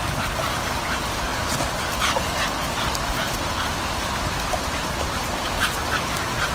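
Staffordshire bull terriers playing at a hanging swing tug toy, making a few brief, faint dog sounds spaced out over a steady outdoor background hiss.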